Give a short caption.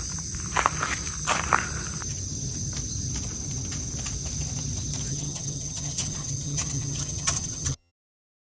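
Irregular light footsteps on fallen leaves and gravel, a scatter of sharp clicks over a low steady rumble.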